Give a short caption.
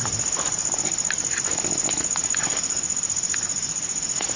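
Steady high-pitched trill of forest insects, pulsing rapidly without a break, with scattered small clicks and snaps close by.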